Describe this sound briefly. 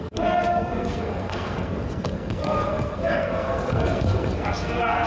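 Men's voices calling out during judo bouts.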